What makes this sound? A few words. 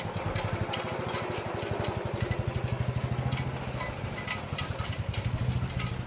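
engine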